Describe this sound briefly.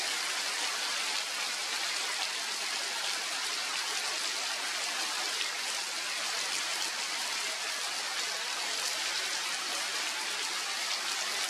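Steady rain falling on forest trees and leaves.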